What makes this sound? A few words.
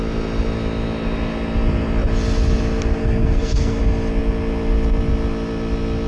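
motor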